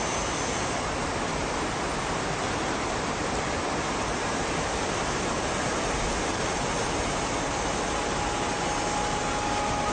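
Heavy rain falling as a steady, dense hiss that cuts in abruptly just after a brief silence.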